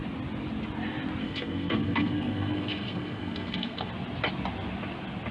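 Sharp clicks and taps of a hand on a truck cab's door and plastic step panels: two close together about two seconds in and another near four and a half seconds, over a steady low hum.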